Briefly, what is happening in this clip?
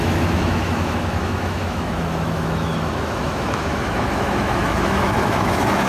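Two road vehicles driving past one after the other, each swelling up and fading away.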